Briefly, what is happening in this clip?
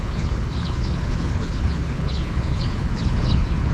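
Road traffic going by on a city street: a steady rumble of cars and scooters.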